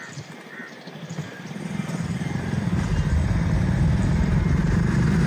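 Motor vehicle drawing nearer, a low rumble that grows steadily louder from about one and a half seconds in.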